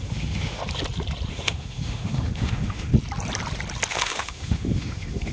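Wind buffeting the microphone in a steady low rumble, with a few sharp knocks and light splashes of water around fish in a wicker basket.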